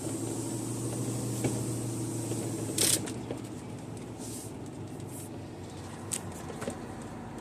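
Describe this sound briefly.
Scania truck's diesel engine running as it drives slowly on a gravel quarry road, heard from inside the cab, with cab rattles and knocks over the top.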